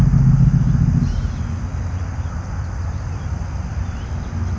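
Open rural ambience: the low rumble of a distant vehicle fades away about a second in, leaving a steady background hum with faint high chirps.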